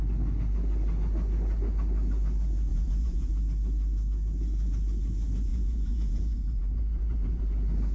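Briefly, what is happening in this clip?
Heritage train running along the line, heard from on board: a loud, steady low rumble.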